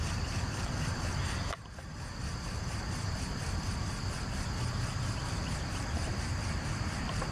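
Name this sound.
wind-up toy motor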